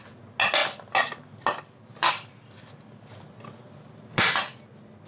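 A metal spoon clinking and knocking against a metal mixing bowl while tossing chickpea chaat: a run of four sharp clinks in the first couple of seconds, then a quick double clink near the end.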